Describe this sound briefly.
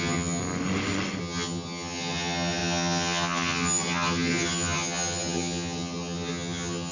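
Radio-controlled model helicopter in flight, its rotor and motor whine sweeping up and down in pitch as it passes back and forth.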